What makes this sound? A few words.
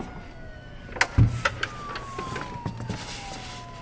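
police siren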